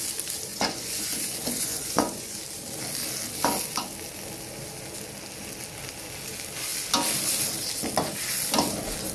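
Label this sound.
wok stir-fry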